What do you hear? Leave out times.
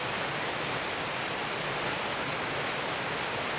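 Steady rushing of water and air past a moving boat, an even hiss with no engine tone or other sounds standing out.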